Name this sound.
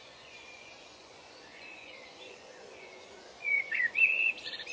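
bird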